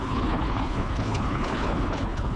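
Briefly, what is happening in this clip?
Honda Super Cub C125's single-cylinder four-stroke engine running while riding, with steady wind noise on the microphone.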